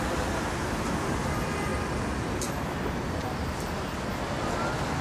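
Steady city traffic noise: a continuous road rumble with no single vehicle standing out, and a light click about two and a half seconds in.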